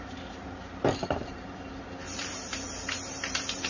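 Aerosol spray paint can spraying a light dusting coat: a steady high hiss lasting about two seconds, starting about halfway through. A sharp click comes about a second in.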